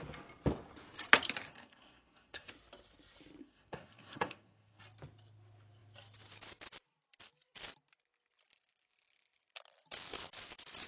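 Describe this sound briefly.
Cast metal end bell of an old 5HP AJAX single-phase electric motor being worked off its housing, with several metal knocks and clinks.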